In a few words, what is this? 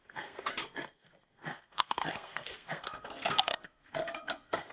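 chewing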